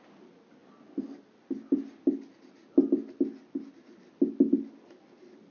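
Marker pen writing on a whiteboard: a run of short, irregular strokes and taps as letters are written, starting about half a second in.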